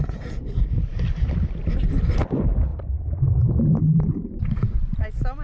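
Low rumbling water and wind noise on a handheld action camera's microphone held at the surface of the sea, with handling knocks. The sound goes muffled for about two seconds midway.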